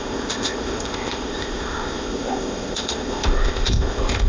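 Typing on a computer keyboard: scattered key clicks, coming faster near the end, with low thuds underneath in the last second or so.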